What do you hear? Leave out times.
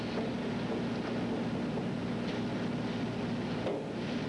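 Steady din of a roller-derby arena: crowd noise mixed with the rumble of roller skates on the banked track, with a steady low hum under it.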